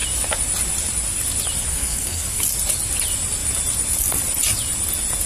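Steady high-pitched insect chirring in a grassy field, with a few short sharp clicks scattered through.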